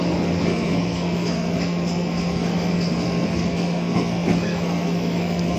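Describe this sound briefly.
An electric commuter train in motion, heard from inside the carriage: a steady low hum over rolling rail noise.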